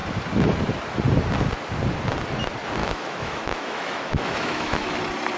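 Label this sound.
wind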